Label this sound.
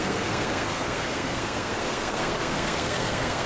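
water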